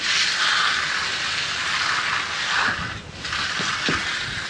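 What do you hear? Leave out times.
Hand tools scraping and rubbing across a fresh concrete slab during finishing: a continuous rough scraping that keeps swelling and easing.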